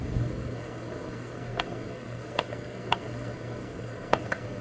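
Five faint, irregularly spaced clicks as the sound-mode button on a Marantz SR7010 AV receiver's front panel is pressed to step through surround modes, with the program sound muted and only a faint low hum between clicks.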